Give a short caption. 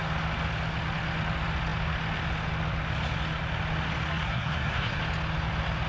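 Vintage threshing machine running at a steady speed as sheaves are fed into its drum: a continuous even drone with a strong steady low hum.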